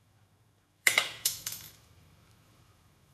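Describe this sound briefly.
A hard plastic toy animal clinks and taps against a glass bowl as it is set down: a quick cluster of sharp clicks.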